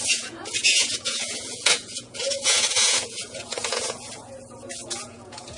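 A block of craft foam being cut with scissors and pushed into a tin bucket: a run of short, uneven rasping scrapes and crunches, loudest about a second and two and a half seconds in.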